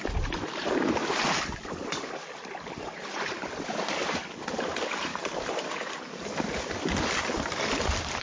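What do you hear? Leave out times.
Footsteps in waders sloshing and splashing through shallow water and soft mud, an uneven run of splashes and squelches with small knocks.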